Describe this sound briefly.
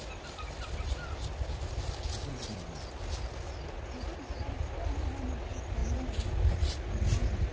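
Outdoor grass clearing with hand tools: rapid light ticks and scrapes from the tools, wind buffeting the microphone in irregular low rumbles, and a faint steady hum throughout.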